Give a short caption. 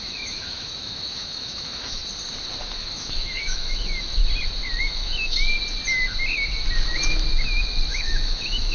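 Insects, crickets by their sound, trilling steadily at two high pitches.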